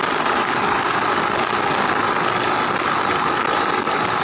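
Keeway RKS 100 motorcycle's small single-cylinder engine running steadily while being ridden at road speed, heard as a steady, even rush of engine and riding noise.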